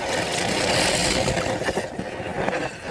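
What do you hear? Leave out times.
Two chakri ground-spinner fireworks burning inside a stainless-steel pressure cooker: a loud, continuous, crackling hiss as they spin and knock about against the pot's walls.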